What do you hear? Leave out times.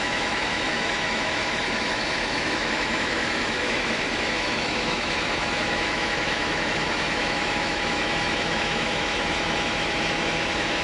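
Band sawmill running steadily, its blade sawing lengthwise through a large acacia hardwood log.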